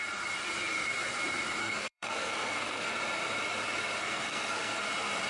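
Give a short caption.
Carpet-cleaning extraction vacuum running steadily, an airy hiss with a high steady whine.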